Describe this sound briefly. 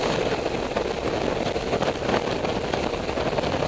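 Honda Silver Wing motorcycle cruising at steady highway speed: a steady engine drone with a faint even hum, mixed with wind and road noise around the rider.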